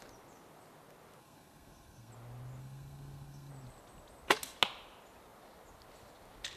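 A youth compound bow shot: a sharp snap as the string is released, then about a third of a second later a second crack as the arrow strikes the foam 3D badger target. A low steady hum runs for about two seconds before the shot.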